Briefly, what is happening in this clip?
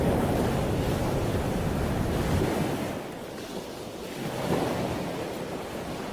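Ocean surf breaking and washing through the shallows, with wind rumbling on the microphone.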